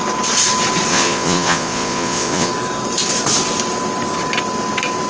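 Light clicks and knocks from a plastic vegetable-oil jug being handled over a frying pan on the stove, a handful of sharp taps scattered irregularly, the last about five seconds in.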